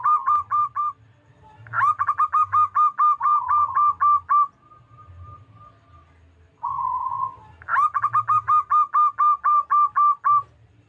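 Zebra dove (perkutut) calling in three bouts of quick, evenly spaced cooing notes, roughly four or five notes a second. A short, lower warbling coo comes just before the last bout.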